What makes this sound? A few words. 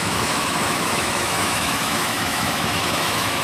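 firework fountain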